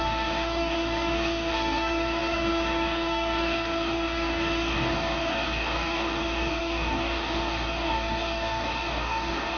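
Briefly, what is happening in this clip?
International MaxxForce DT 7.6 L inline-six diesel of a bucket truck running steadily with its PTO driving the boom hydraulics, a steady whine of even tones.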